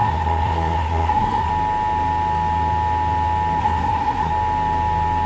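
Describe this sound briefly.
Emergency Alert System two-tone attention signal.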